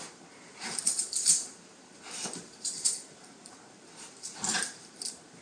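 Two dogs playing tug-of-war with a toy: scattered short bursts of scuffling and light jingling in several clusters, the loudest a little under one and a half seconds in and again about four and a half seconds in.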